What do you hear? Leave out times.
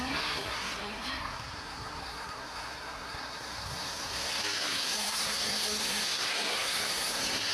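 ALZRC Devil Fast 450 SDC electric RC helicopter flying 3D aerobatics: a steady motor whine with rotor blades swishing, rising and falling in pitch and loudness as it swoops past several times.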